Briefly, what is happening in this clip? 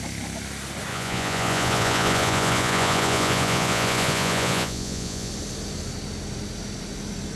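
Rushing water of a small mountain stream cascading over rocks.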